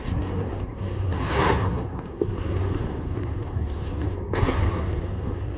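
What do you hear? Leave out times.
Hands crumbling and crushing dry sand-and-cement lumps in a plastic tub: gritty crunching and rustling in uneven bursts.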